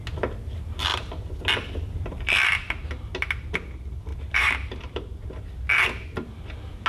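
Hand ratchet and socket working bolts loose on a diesel fuel primer pump, clicking in about five short bursts as the handle is swung back and forth.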